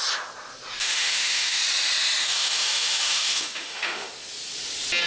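Plasma cutter cutting through sheet metal, a loud steady hiss in runs that start and stop abruptly: one ends just after the start, another lasts about two and a half seconds, and a third begins near the end.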